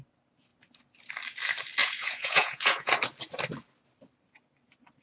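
Upper Deck hockey card pack wrapper being torn open and crinkled. A crackly stretch of rips and crinkles starts about a second in and lasts about two and a half seconds.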